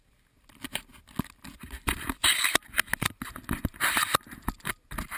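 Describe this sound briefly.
Close, irregular knocks, taps and scraping from a hand-held action camera being jostled during a climb up a metal stairway, with bursts of rubbing against the microphone.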